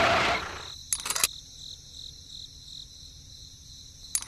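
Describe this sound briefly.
Small motor of a miniature model tractor running steadily. The sound cuts off and changes abruptly several times, and one stretch holds a steady low hum.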